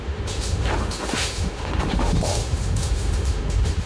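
A Pomeranian giving a few short barks, the loudest about two and a half seconds in.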